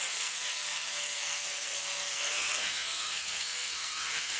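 Angle grinder working the steel axe head: a steady abrasive hiss of disc on metal with a faint high motor whine.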